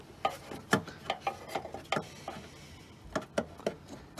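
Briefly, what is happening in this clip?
Hands working the plastic windscreen washer pump and reservoir: irregular clicks, knocks and rubbing of plastic parts being handled and pressed into place.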